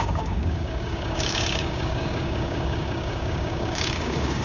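Banger race cars' engines running, a steady low rumble, with two short bursts of hiss about one and a half and three and a half seconds in.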